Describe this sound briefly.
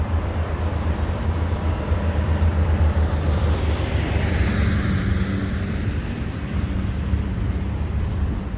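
Road traffic passing one vehicle after another on a wet road, tyres hissing, with low engine rumble.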